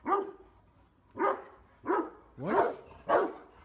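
Pit bull barking, about six separate barks at uneven intervals.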